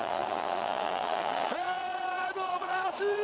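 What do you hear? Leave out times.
A Brazilian TV football commentator's drawn-out "Goool!" cry for a goal.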